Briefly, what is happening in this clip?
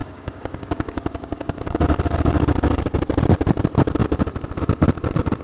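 A motor vehicle's engine running, with rough, uneven noise.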